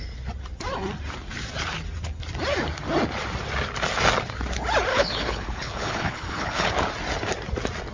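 Zip on a blue nylon tent bag being undone, followed by nylon fabric rustling as the contents are pulled out.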